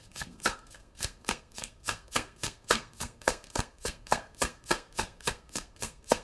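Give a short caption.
A tarot deck being shuffled by hand.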